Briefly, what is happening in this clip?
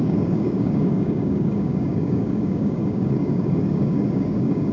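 Steady cabin roar inside a Boeing 747-8 on final approach with flaps extended: its four GEnx engines and the airflow heard from a window seat, deep and even, with a faint steady high tone running through it.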